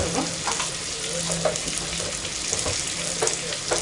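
Pangasius fillets frying in oil in a pan, a steady sizzling hiss, with scattered light clicks over it.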